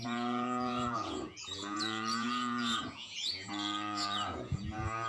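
Cattle mooing: four long calls in a row, each about a second and a half, each dropping in pitch at its end.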